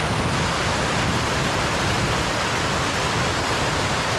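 Fast-running mountain creek rushing over rocks: a steady, even rush of white water.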